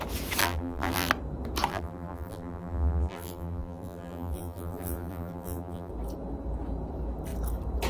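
Eating a McDonald's meal and handling its paper packaging: crisp crinkles and crunches, a few sharp ones in the first two seconds and another near the end, with faint clicks between.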